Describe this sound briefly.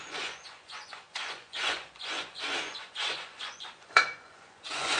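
Cordless drill turning a 1-3/16-inch Silver & Deming bit slowly in an aluminium intake manifold, enlarging a hole.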